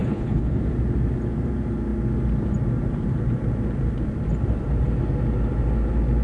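Car engine and road noise heard from inside the cabin, a steady low hum as the car drives along.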